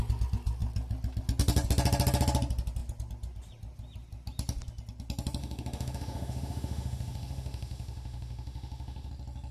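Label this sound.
motorcycle engine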